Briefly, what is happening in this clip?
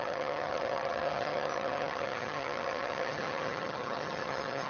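Freight train rolling past a level crossing, a steady rumble of wheels on rail.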